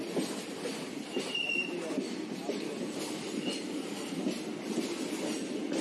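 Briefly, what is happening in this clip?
Amaravati Express passenger train running at speed, heard from on board: a steady rumble of wheels on rail, dotted with frequent clicks and knocks from the track.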